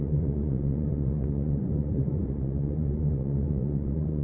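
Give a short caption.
Airliner's engines at climb power with rushing airflow, heard from inside the passenger cabin: a steady, even low rumble.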